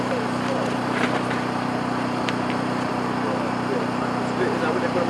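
A steady low hum made of several evenly spaced tones, under indistinct voices of people talking in the background.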